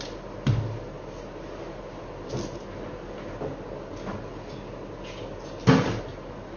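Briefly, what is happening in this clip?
Cauliflower florets being broken apart by hand and dropped onto a steel plate: a few soft knocks.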